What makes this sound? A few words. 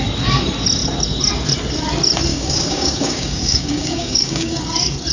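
cricket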